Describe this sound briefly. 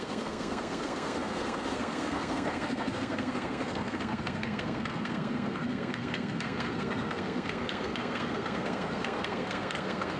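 A train passing, its wheels clattering over the rail joints.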